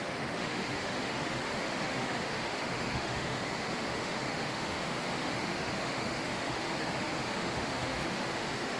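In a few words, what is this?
rain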